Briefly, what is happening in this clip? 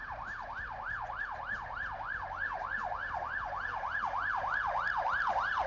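Police van siren: one long falling tone that winds down.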